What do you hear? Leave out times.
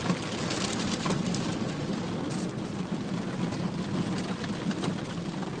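Rain on a vehicle's roof and windshield mixed with the wash of muddy floodwater against the tyres and underbody as the vehicle drives through a flooded road, heard from inside the cab. It is a steady rushing noise over the engine's low hum, with scattered sharp ticks.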